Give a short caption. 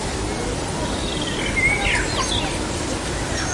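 Small birds chirping and twittering on and off over a steady outdoor background hiss.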